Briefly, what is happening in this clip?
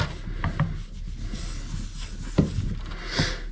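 Shop towel rubbing and swishing over an engine piston as it is wiped clean after its ring grooves were scraped of carbon, with scattered light knocks and clicks of the piston being handled in a bench vise.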